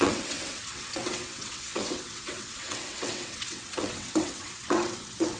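A wooden spoon stirring and scraping sautéed onions and cashew paste around a non-stick pan, in uneven strokes about one to two a second, over a faint sizzle of frying on a low flame.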